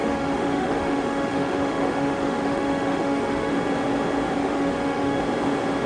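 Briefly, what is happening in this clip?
Steady hum of powered-up shop machinery, a fan-like noise with one steady low tone running under it.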